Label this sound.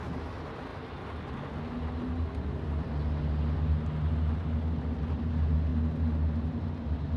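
car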